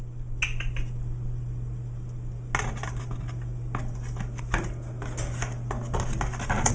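Cardboard rustling and scraping against the wire bars of a rabbit cage, with scattered clicks that come thicker and faster near the end, over a steady low hum.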